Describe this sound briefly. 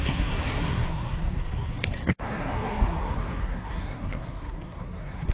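Wind rumbling on the microphone of a camera carried while riding, with road and bicycle noise underneath and a few faint clicks.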